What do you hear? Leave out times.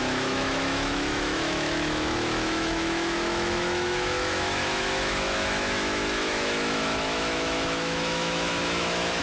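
Audi RS7 (C8) 4.0-litre twin-turbo V8 blipped repeatedly, with sharp pops and bangs from the exhaust between the revs from the remap's added burble map.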